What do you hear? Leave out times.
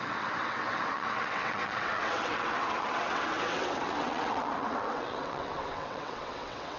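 A road vehicle passing close by.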